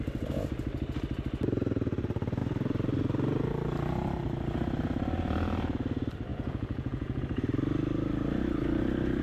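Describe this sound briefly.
KTM 350 EXC-F's single-cylinder four-stroke engine running under a changing throttle while riding.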